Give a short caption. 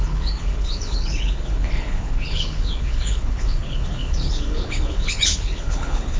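Small birds chirping and twittering, many short high calls overlapping, with a few louder calls standing out, over a steady low rumble.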